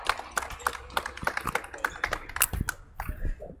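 Scattered hand claps from a small group of people, irregular and overlapping, dying out about three seconds in.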